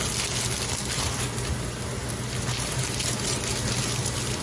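Onions and bell peppers frying in oil on a hot flat-top griddle: a steady sizzle with fine crackling.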